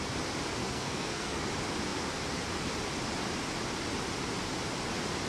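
River water rushing steadily over a rocky cascade, running high and fast.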